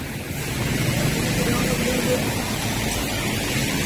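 Steady rushing market background noise, with a faint distant voice about two seconds in.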